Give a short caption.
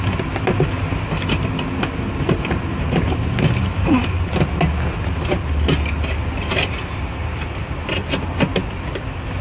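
Screwdriver bending the metal tabs of a stereo head unit's mounting sleeve: scattered sharp metallic clicks and scrapes, over a low steady hum.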